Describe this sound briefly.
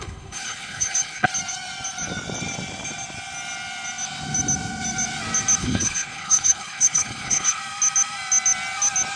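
DJI Spark's remote controller beeping steadily in return-to-home mode.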